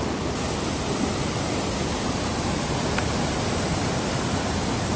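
Steady rush of water pouring through a concrete weir, a constant even roar of noise with no change.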